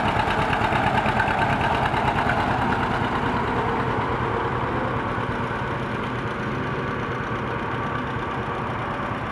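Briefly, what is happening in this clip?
1955 John Deere Model 50's two-cylinder engine running at low speed with an even, rapid exhaust beat as the tractor drives slowly.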